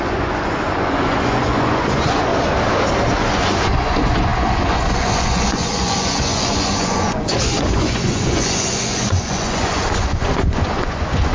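Steady street traffic noise with a city bus running close by, a continuous low rumble. A few sharp knocks come from the camera being handled.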